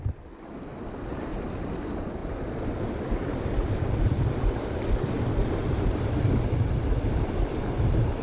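Shallow, fast river water rushing over rocks in a riffle: a steady, loud rush. It is briefly muffled just after the start, then comes back up and holds steady.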